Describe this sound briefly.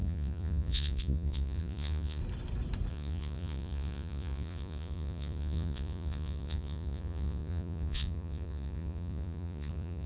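An oiled steel ratchet chain binder being worked by its handle.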